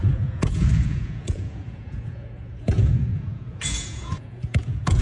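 Soccer balls thudding on artificial turf and against a wooden target: about six sharp, irregularly spaced thuds from kicks, rebounds and bounces.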